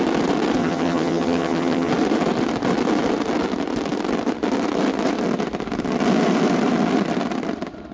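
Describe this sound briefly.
Aerial fireworks finale.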